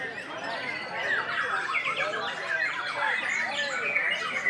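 Caged songbirds, among them white-rumped shamas (murai batu), singing in competition: a dense, unbroken chorus of overlapping whistles, chirps and quick rising and falling notes.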